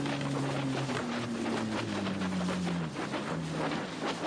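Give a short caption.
Flipsky 70165 brushless electric motor driving a SUP board at speed.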